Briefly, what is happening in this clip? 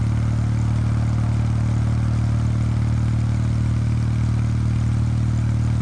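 Kawasaki W800 Street's air-cooled parallel-twin engine through its stock exhaust, running at a steady cruising speed with an even, unchanging note.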